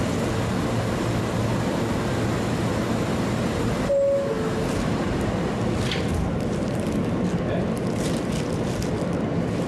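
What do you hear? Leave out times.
Inside an R160A subway car.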